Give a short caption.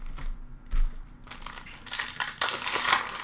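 Hockey card packs being torn open: foil wrappers tearing and crinkling in irregular bursts, with cards and boxes handled in between.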